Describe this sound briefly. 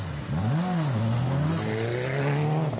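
Rally car engine revved up and down again and again.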